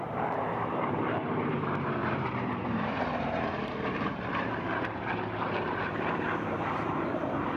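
Hawker Sea Fury's radial engine and propeller running loud on a low, fast diving pass. The engine note falls in pitch as the aircraft goes by.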